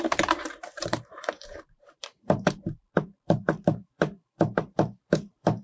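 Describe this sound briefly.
Lightbox letter sign being handled and its plastic letter tiles changed.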